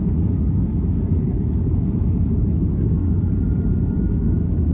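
Cabin noise of a Boeing 737 MAX 9 on its takeoff roll: a loud, steady low rumble from the CFM LEAP-1B engines at takeoff thrust and the wheels running on the wet runway.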